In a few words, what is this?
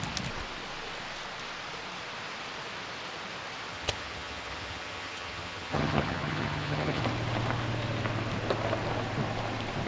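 campfire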